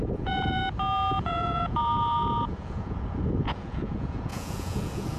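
A horn sounds four short notes in quick succession, each a different pitch, over a steady low rumble of passing traffic and rail. A sharp click and a brief hiss follow near the end.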